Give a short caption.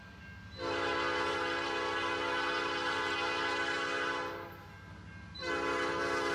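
Approaching diesel freight locomotive's air horn sounding five blasts, long, long, short, long, long: the grade-crossing warning pattern. A steady low rumble of the train runs underneath.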